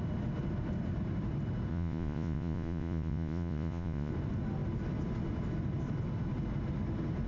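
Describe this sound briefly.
Steady engine and airflow noise inside a jet airliner's cabin in flight: a low, even rush with faint steady whining tones above it.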